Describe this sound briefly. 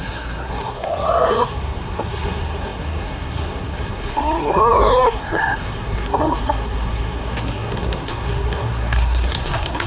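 Hens clucking.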